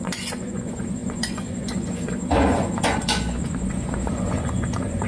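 A few light clinks of a metal utensil against a steel cooking pan over a steady low hum, with a louder dull knock and rumble about two and a half seconds in.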